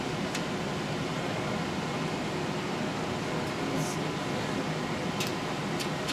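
Steady whir of a film projection room's fans and air handling, with a few light clicks from the 70mm projector as it is handled. Right at the end a fast, even mechanical ticking starts as the projector begins to run.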